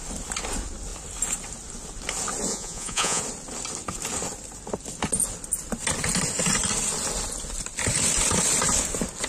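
Dry fallen leaves rustling and crackling as pitchforks scoop and toss them onto a pile, in irregular bursts with a busier stretch about eight seconds in.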